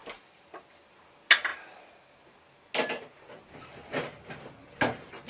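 A few sharp knocks and clatters of brewing equipment being handled, spaced irregularly, the loudest about one and a half seconds in.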